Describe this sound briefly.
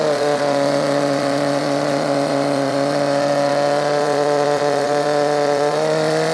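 Portable fire pump's engine running at full throttle, a steady high-revving drone, pumping water through the attack hoses.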